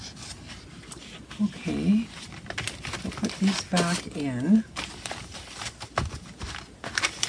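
Paper rustling with light taps and clicks as journal pages and papers are handled and set down on a table, with a few murmured words.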